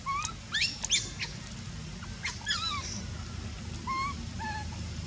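Baby macaque crying: a series of short, high-pitched squeaks and cries that bend up and down in pitch, several bunched together about half a second in and a few more spaced out after.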